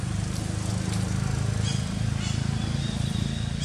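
A steady low engine-like hum. Short high-pitched chirps come about two seconds in and again, repeated, near the end.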